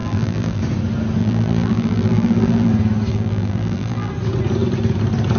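An engine running close by, a low hum that swells about two seconds in and again near the end.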